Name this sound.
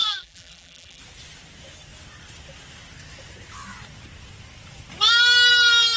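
livestock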